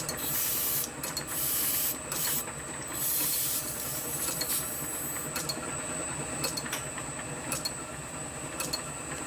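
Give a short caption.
Small metal-turning lathe running steadily.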